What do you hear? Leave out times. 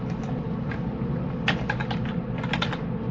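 Clicks of a computer mouse and keyboard.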